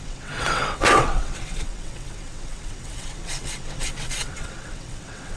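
Fine side of a sanding stick rubbing on a small clear plastic kit part in faint, short scratchy strokes, smoothing away the sprue nub. One louder, brief rustle comes about a second in.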